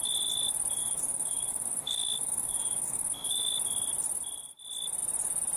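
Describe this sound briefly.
Chorus of crickets.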